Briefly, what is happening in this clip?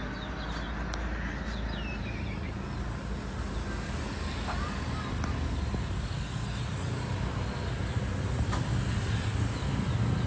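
A truck passing on the road.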